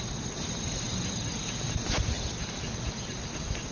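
Steady high-pitched insect chirring, with a sharp click a little over two seconds in and a fainter click just before it.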